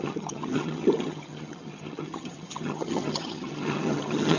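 Close handling noise from the angler holding a fishing rod: irregular rustling of the jacket sleeves against the microphone with scattered small clicks and knocks, the sharpest about a second in.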